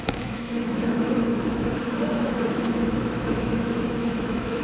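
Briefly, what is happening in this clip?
Engine or generator running steadily at a constant pitch, a low droning hum.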